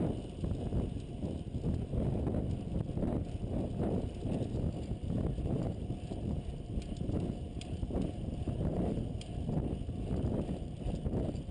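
Wind buffeting the action camera's microphone and road rumble from a fixed-gear bicycle ridden at race speed: a loud, uneven low rush that surges and dips throughout.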